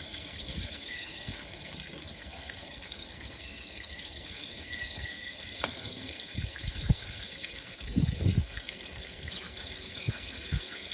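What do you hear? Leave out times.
Garden hose running full onto a wooden deck, water spraying and splashing steadily across the wet boards.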